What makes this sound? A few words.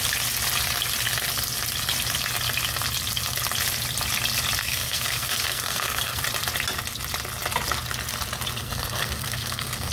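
frying oil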